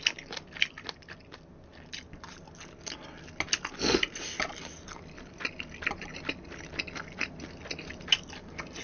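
Close-miked eating of spicy noodles: wet chewing and smacking mouth sounds made up of many short, sharp clicks, with one louder, longer burst about four seconds in. Metal chopsticks are picking food off a wooden board.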